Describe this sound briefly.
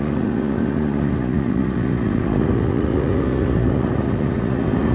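MRF 140 RC pit bike's single-cylinder four-stroke engine running steadily under way.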